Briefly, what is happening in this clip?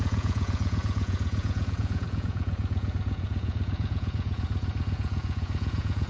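Yamaha Bolt R-Spec's air-cooled 942cc 60° V-twin engine idling steadily, a loud, even low pulsing.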